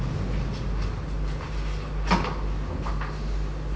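Small handling knocks and rustles at a lectern, with one sharper knock about two seconds in, over a steady low hum of the sound system.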